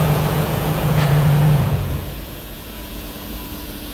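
Kimla BPFT 2131 CNC router running, a loud steady machine hum that falls away about two seconds in, leaving a quieter steady hum.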